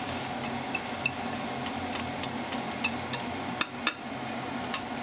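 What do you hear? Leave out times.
Sliced shallots, garlic and green onion sizzling in hot oil in a nonstick wok, with scattered clicks of wooden chopsticks tapping the pan as the aromatics are stirred.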